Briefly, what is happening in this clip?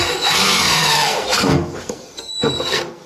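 Impact driver driving a screw into a wooden door to fix a latch.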